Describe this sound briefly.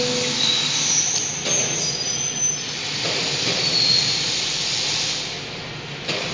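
Factory-floor machinery noise: a steady low hum under a wash of noise.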